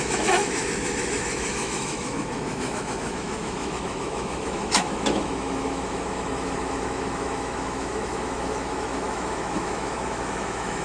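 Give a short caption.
Komatsu mini excavator's diesel engine running steadily under hydraulic load while it digs earth and loads it into a dumper truck, with a few sharp knocks from the bucket and falling earth and rocks.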